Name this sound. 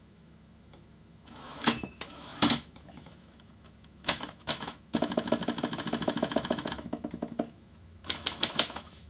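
typewriter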